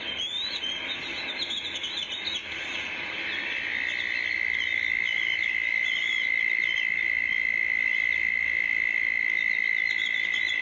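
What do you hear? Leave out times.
Outdoor animal calling.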